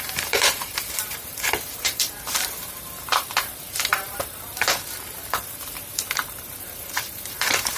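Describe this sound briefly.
Paper flour bag crinkling and rustling as flour is shaken out of it into a bowl: irregular small crackles.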